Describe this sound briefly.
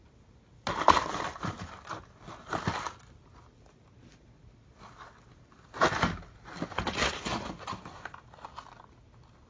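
A domestic rabbit rummaging in a cardboard box stuffed with hay, rustling the hay and crinkling and tearing at the cardboard.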